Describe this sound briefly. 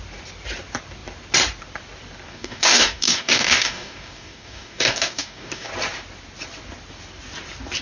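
Hands pulling at the nylon shell of a quilted winter jacket.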